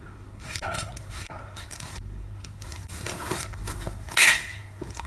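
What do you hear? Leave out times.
Paper and mailer-bag packaging being handled, rustling and crinkling.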